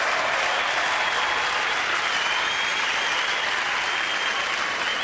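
Live theatre audience applauding, a steady dense clapping that eases off slightly near the end.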